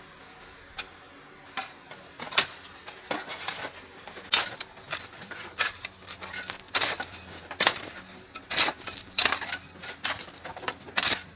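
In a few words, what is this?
knocking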